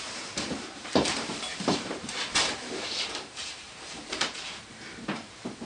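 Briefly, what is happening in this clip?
Scattered light wooden knocks and clicks from a home-built harmonograph's pole frame and strings as its pendulum is launched and swings.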